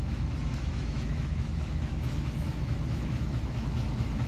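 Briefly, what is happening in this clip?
Bangladesh Railway diesel locomotive hauling a passenger train past at close range.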